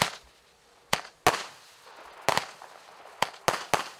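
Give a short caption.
Consumer firework compound cake firing.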